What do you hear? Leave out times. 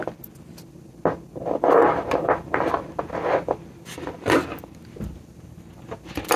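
Handling of a small plastic ink sample vial on a desk: a run of short scrapes, clicks and rubs as its screw cap is twisted off and set down and the vial seated in a holder.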